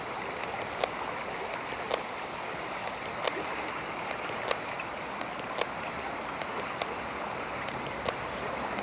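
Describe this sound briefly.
Steady rushing of a river's flowing current.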